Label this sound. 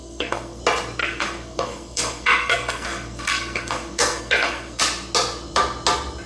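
spatula on pan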